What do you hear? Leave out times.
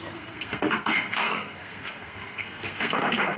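New aluminium car AC condenser being handled in its cardboard box.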